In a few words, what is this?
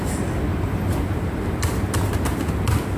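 dough pressing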